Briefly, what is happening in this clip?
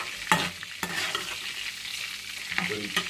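Spices sizzling in hot oil in a stainless steel karahi, with a steady hiss. A metal spoon stirs and scrapes against the pan, giving sharp clicks now and then.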